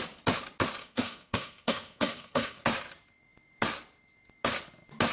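A hammer striking the top of a metal tin-can coin bank to break it open: a quick run of about three blows a second, then a pause and three more spaced-out blows.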